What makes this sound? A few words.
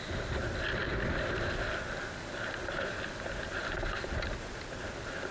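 wind noise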